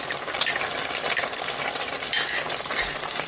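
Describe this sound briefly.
Beef in red curry sauce sizzling and bubbling in a wok while a spatula stirs and scrapes through it, with scattered clicks and a couple of sharp clacks of the spatula on the pan.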